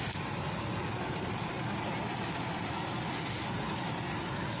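Handheld gas torch blowing its flame steadily over pork grilling on a charcoal grill, with one sharp click about a third of a second in.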